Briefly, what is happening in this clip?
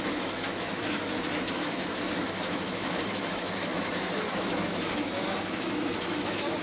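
V Agro Tech arecanut dehusking machine running steadily and loudly, its motor and drum churning areca nuts and stripping their husks in one continuous dense noise.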